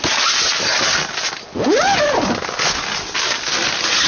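Rustling and crunching of someone moving about inside an ice-fishing tent, with two short squeaks that rise and then fall in pitch, one about two seconds in and one near the end.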